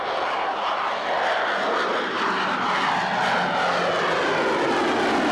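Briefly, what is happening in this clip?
Grumman F-14 Tomcat jet flying past.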